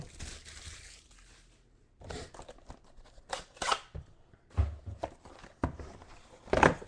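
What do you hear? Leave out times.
Hands tearing and pulling apart a cardboard trading-card box.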